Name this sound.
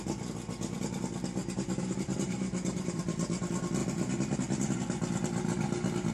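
engine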